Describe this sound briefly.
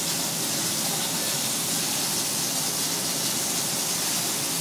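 A steady kitchen hiss runs throughout.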